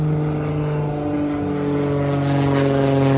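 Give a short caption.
Propeller aircraft flying low overhead.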